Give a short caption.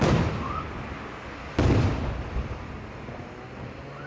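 Coloured multi-break aerial firework shells from the 12th May Fireworks Factory bursting overhead. There are four sharp booms at uneven gaps, each trailing off in a rolling echo.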